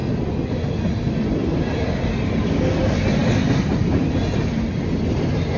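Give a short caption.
Empty coal hopper cars of a freight train rolling past: a steady rumble of steel wheels on the rails with a clickety-clack over the rail joints, swelling louder a few times.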